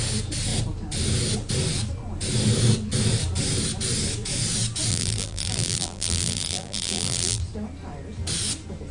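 Small airbrush spraying lacquer melt in short, repeated bursts of hiss, about one a second, pausing briefly near the end before two more quick bursts. The solvent is being misted onto the old lacquer to soften it so the new lacquer will bond.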